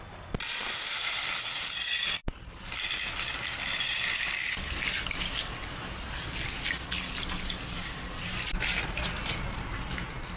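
Water sounds from hands working in a steel bowl. A loud rush of water lasts about four seconds, with a brief cut-out partway through. Then comes softer, uneven splashing and swishing as rice is washed by hand, and a fresh wet splash later on as raw prawns are handled in the bowl.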